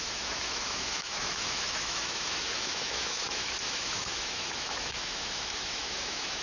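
A cat biting and crunching thin kiwi-vine stems: scattered sharp, irregular crunches over a steady hiss.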